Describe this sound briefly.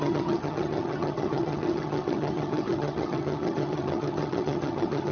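CNY E900 computerised embroidery machine stitching out a design, its needle running in a fast, steady rhythm while the hoop carriage moves the fabric.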